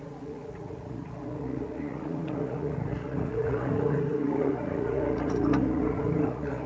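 Low engine rumble running steadily, with a single faint click a little after the middle.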